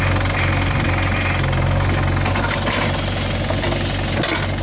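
JCB 3DX backhoe loader's diesel engine running steadily while the machine works, with a few short knocks in the second half.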